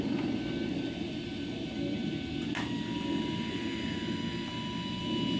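TIG welding arc on 1/8-inch mild steel square tubing at 125 amps, striking with one sharp click about two and a half seconds in and then burning with a steady whine over a low steady hum, making a fusion tack with no filler rod, held until the corner puddles.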